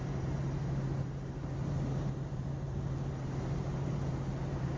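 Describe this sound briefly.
Helicopter in steady cruising flight heard from on board: the rotor and engine make a loud, steady drone with a strong low hum over a broad rushing noise.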